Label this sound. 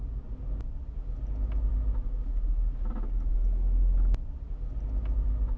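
car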